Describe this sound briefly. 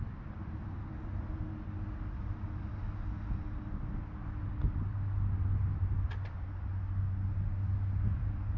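A vehicle engine running steadily, giving a low, even hum over a rumbling noise.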